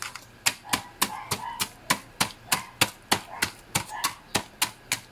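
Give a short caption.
Large kitchen knife chopping raw chicken breast on a cutting board.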